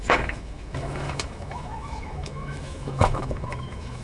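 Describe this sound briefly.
A steel pick scraping and picking rust and grime out of the body of a rusty metal bubble level.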